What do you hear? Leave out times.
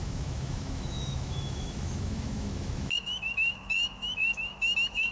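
A low rushing noise.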